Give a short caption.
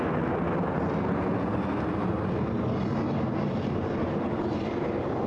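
Jet engines of a formation of F-16 Fighting Falcon fighters roaring continuously during takeoff and climb-out, with a wavering, swirling quality.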